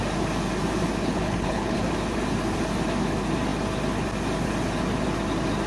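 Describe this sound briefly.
Steady machinery noise from a concrete mixer truck's engine running its turning drum as it discharges into the hopper of an ESF30 sand-stone separator (concrete reclaimer), which runs alongside.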